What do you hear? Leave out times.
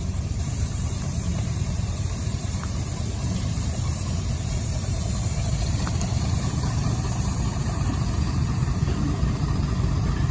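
Heritage passenger coaches rolling slowly past on the rails, a steady low rumble that grows slowly louder as the train goes by.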